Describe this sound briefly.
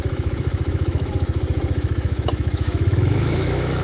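Motor scooter engine running steadily as the scooter is ridden, a low hum under road and wind noise.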